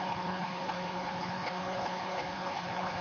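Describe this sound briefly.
Small electric food processor grinding roasted peanuts into a paste.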